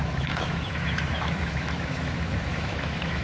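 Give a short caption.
Crab and fish simmering in a steel wok over a wood fire, with scattered sharp clicks as a metal spatula knocks and scrapes against the pan, over a steady low hum.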